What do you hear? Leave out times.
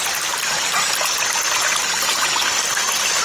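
Water running and trickling steadily, with a few short, faint chirps over it.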